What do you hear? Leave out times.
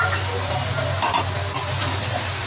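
Metal spatula stirring vegetables in a stainless steel karahi, scraping and clinking against the pan about a dozen times at uneven intervals.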